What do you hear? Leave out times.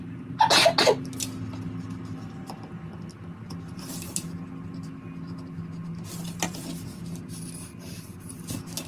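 Paper rubbing and scraping against a plastic tray as a printed image is smoothed flat by hand and with a small card scraper, in scattered short strokes over a steady low hum.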